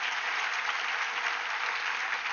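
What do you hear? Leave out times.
Audience applauding.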